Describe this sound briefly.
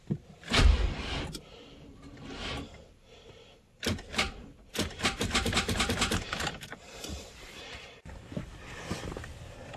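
Clicks, knocks and rustling in a pickup cab as the steering column and controls are handled.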